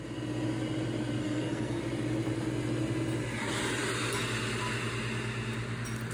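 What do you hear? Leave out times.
Ninja indoor grill and air fryer running after preheating to 390°F, its fan giving a steady hum.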